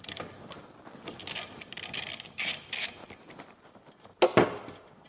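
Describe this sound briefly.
Hand work on a car's windshield wiper arm and cowl.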